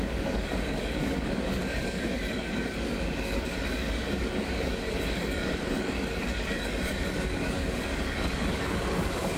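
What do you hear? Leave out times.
Long freight train rolling past close by: a loud, steady run of wheel-on-rail noise from the passing cars, with no horn.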